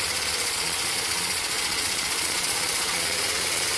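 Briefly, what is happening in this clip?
Freshly rebuilt Jowett Javelin flat-four engine running steadily on a test stand in its first start-up, its speed held by hand at the carburettor and wavering slightly.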